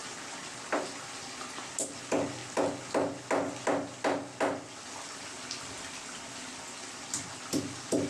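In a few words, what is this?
knocking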